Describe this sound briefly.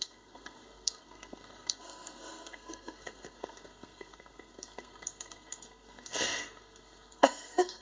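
Thin stream of water running from a kitchen tap into a sink, with small irregular ticks and spatters.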